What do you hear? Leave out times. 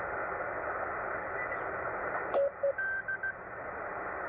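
Tecsun PL-990x shortwave receiver in lower sideband being tuned by hand up the 40-metre amateur band. Its speaker gives a steady rush of band noise with short whistling tones of signals sliding past and a few sharp clicks.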